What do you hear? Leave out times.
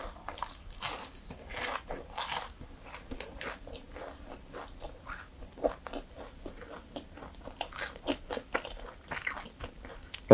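Bites into flaky puff pastry, crisp layers crunching and crackling, with chewing between bites.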